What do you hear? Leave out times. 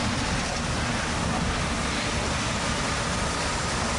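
Wet-weather city traffic: the hiss of tyres on rain-soaked pavement over the steady running of vehicle engines.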